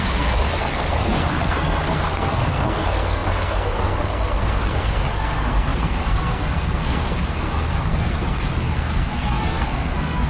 radio playing outside, cheap loudspeakers, may 31, 2008 - Project: "hasenbrot - a private sound diary"